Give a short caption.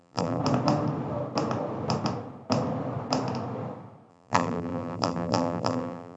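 Small tactile push buttons on an i2C KC01 battery repair tester clicking as they are pressed repeatedly, in two quick, irregular runs of about half a dozen clicks each.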